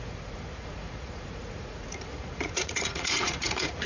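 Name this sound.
paintbrushes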